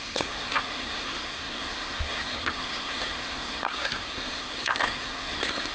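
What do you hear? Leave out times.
A hatchet splitting firewood on a chopping block.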